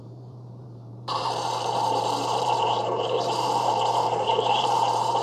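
Keurig K-Café single-serve coffee maker brewing a two-ounce espresso shot from a K-cup: a steady low hum, joined about a second in by a sudden, louder steady rushing noise.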